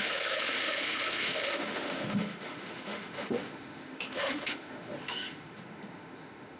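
Industrial single-needle lockstitch sewing machine running fast while stitching a hem, then stopping about one and a half seconds in. A few sharp snips follow as the thread is cut with scissors.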